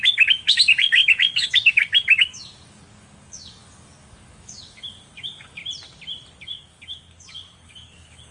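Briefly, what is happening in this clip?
Caged decoy bulbul calling in loud bursts of rapid, chattering notes, with softer single notes in between.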